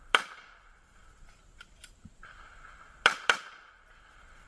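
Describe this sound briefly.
Handgun shots: seven in all, mostly fired in quick pairs.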